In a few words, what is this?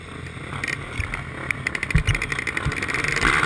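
motorcycle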